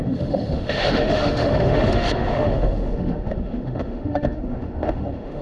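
Underwater rumble of water against a camera housing. About half a second in comes a hissing rush of exhaled scuba bubbles lasting about a second and a half, with scattered small clicks.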